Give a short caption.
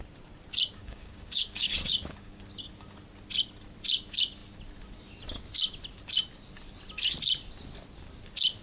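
Small songbirds chirping: repeated short, high chirps throughout.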